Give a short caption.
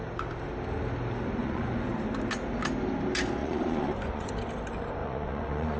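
Small sharp metal clicks from a rusty toy pistol being taken apart by hand.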